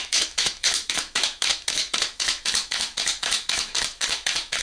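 Tarot deck being shuffled by hand: a quick, continuous run of soft card slaps and flicks, several a second.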